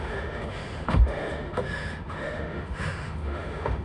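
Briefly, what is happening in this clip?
A man breathing hard between high-intensity exercises.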